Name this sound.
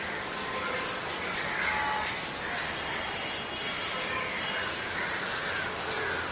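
chirping animal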